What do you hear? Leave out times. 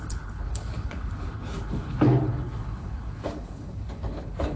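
Small clicks and taps of a screwdriver and wire at a screw terminal block in a fire alarm terminal box as a data cable is fastened back in, over a steady low hum.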